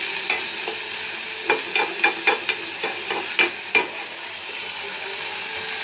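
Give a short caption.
Chicken and vegetables sizzling steadily in hot oil in a metal pan on high heat.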